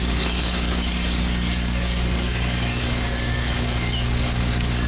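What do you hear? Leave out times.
Steady low electrical hum and hiss, with a few faint short high chirps.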